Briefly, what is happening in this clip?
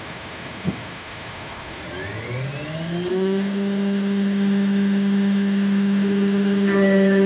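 Steady hiss of a mist-coolant air nozzle.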